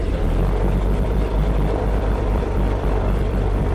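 Big-bore Continental six-cylinder engine of a Beechcraft A36 Bonanza running steadily at low throttle with the propeller turning, seconds after catching on a cold start.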